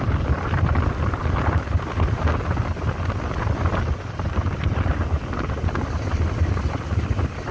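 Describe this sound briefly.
Wind rushing and buffeting over the microphone of a phone carried on a moving motorbike, with the bike's engine and road noise underneath.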